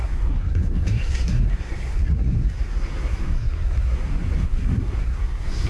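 Wind buffeting the camera's microphone: a loud, low rumble that flutters up and down in level.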